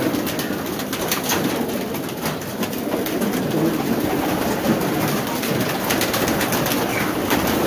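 A loft full of domestic pigeons cooing together in a steady, continuous chorus, with many short flutters and claps of wings as birds take off and land.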